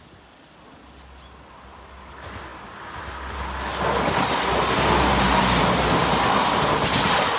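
Class 172 Turbostar diesel multiple unit approaching and running over a level crossing. Its engine and wheel-on-rail noise grow louder from about two and a half seconds in and are loudest in the second half.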